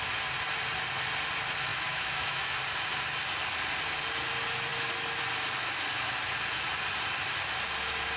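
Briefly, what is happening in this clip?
Electric angle grinder running steadily while a steel engine rocker arm is pressed against its spinning wheel to clean it: a constant motor whine under a dense scraping hiss.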